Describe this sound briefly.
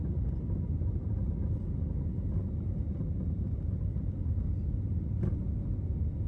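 Cabin noise of an Airbus A321neo rolling on the ground before take-off: a loud, steady low rumble of jet engines and wheels on the runway.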